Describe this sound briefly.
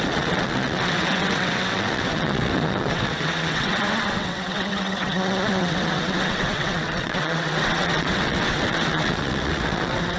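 Blade 350QX quadcopter's brushless motors and propellers whirring, heard close from the camera riding on the quad, the pitch rising and falling as the throttle changes. A few sharp clicks cut in.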